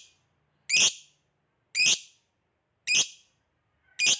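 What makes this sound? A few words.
lovebird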